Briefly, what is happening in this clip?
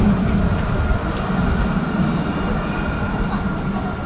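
Light-rail tram passing close by: a steady rumble with a thin, high squealing tone that comes and goes.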